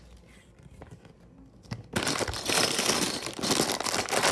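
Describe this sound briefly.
Clear plastic bags of LEGO pieces being handled and opened out of their box: crinkling and tearing plastic with sharp knocks.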